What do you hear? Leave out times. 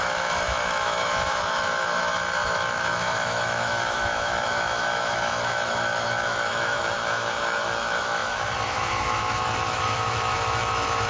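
Belt grinder running steadily with a whine while a high-carbon steel knife blade is ground and sanded against the belt. The pitch of the whine shifts a few times.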